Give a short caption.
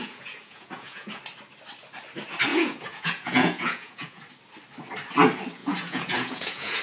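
A chihuahua and dachshunds tussling: panting, snuffling and scuffling, with many quick clicks and rustles and an occasional short whimper.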